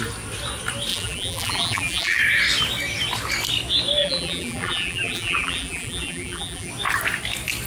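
Birds chirping in short repeated calls, with a few sharp splashes of bare feet stepping in shallow muddy water near the end.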